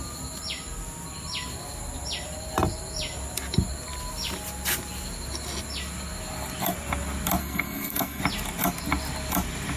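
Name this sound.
oil can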